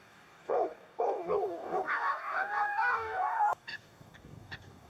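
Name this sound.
whistle and dog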